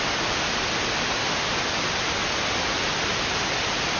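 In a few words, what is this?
static noise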